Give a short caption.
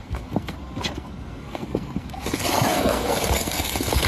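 Shallow river water trickling and splashing close by, with scattered short clicks and knocks.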